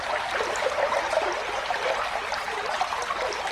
Lithuania, Utena, at the tube
November 2011